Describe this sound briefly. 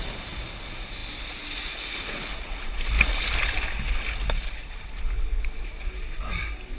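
Cable-towed wakeboard skimming across lake water, with spray hissing and wind buffeting the action camera's microphone.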